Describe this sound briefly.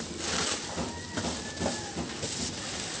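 Plastic bubble-wrap mailer rustling and crinkling as it is cut open and pulled off a cardboard box, with irregular sharp clicks and snips.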